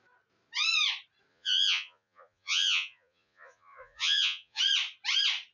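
Indian ringneck parakeets calling: about six short, loud calls, each rising and then falling in pitch, with the last three in quick succession near the end.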